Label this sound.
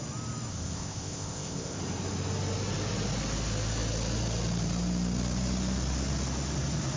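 engine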